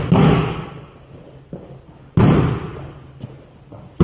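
Strikes landing on kickboxing pads: three sharp smacks about two seconds apart, each trailing off in the echo of a large hall.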